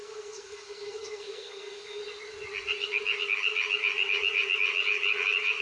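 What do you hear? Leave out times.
Frogs calling.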